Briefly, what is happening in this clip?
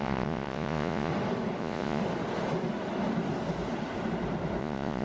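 Keihan 3000 series electric train passing through a station at speed without stopping: a loud, steady rush of wheels running on the rails as the cars go by.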